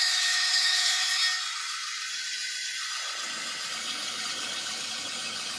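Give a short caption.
N-gauge model locomotives running on the layout: the small electric motors give a steady, slightly wavering whine over the rolling of wheels on track.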